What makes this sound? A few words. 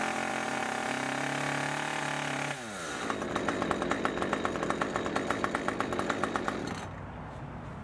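chainsaw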